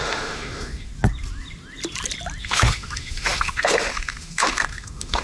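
Hands handling a small crappie on the line at the water's edge: a brief slosh of water at the start, a sharp click about a second in, then a string of irregular rustles and clicks as the fish and hook are worked over.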